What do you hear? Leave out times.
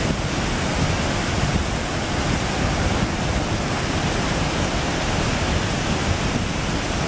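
Gullfoss waterfall: a large volume of water plunging into its gorge, heard close up as a loud, steady rushing roar of white water.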